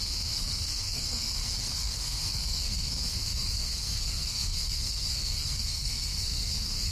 Parque Vale do Silêncio, Lisbon, Portugal - Summer cicadas
High volume cicadas on the park, Church-audio binaurals + zoom H4n